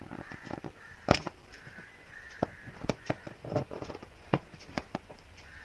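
Aari hook needle punching in and out of taut satin fabric and drawing silk thread through while load-stitching a leaf: irregular sharp clicks and pops, the loudest about a second in.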